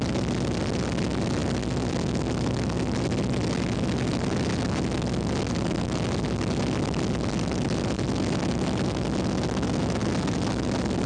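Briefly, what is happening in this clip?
Vintage open-cockpit biplane in flight: its piston engine and propeller run with a loud, steady drone, mixed with wind rushing over the open cockpit.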